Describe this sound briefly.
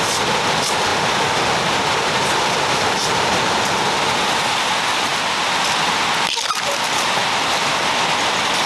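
A steady rushing hiss of forest ambience, with scattered small snaps and rustles as bamboo stems are pushed aside and a bamboo shoot is cut with a machete.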